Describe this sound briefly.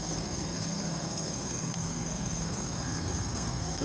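Steady high-pitched chorus of insects, with a faint low hum beneath and a few light clicks.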